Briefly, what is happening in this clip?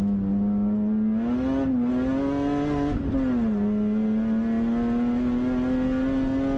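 BMW M3 race car engine running hard at track speed, heard from inside the cabin.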